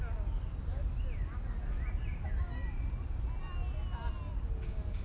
cologne, stadtgarten, vordere wiese, nachmittags
auf vorderer parkwiese, nahe biergarten, nachmittags
project: klang raum garten/ sound in public spaces - in & outdoor nearfield recordings